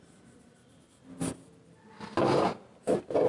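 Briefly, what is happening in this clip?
Pencil scratching on drawing paper: near silence.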